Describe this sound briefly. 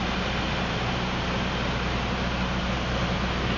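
Cessna 172's piston engine and propeller running steadily in flight, heard inside the cabin as a constant drone under a rush of air noise.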